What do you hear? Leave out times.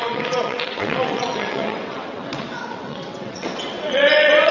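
Live basketball game sound.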